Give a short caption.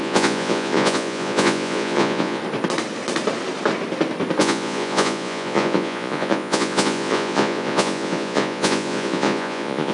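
Fireworks going off in a continuous barrage.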